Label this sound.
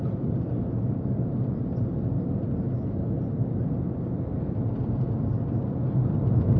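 car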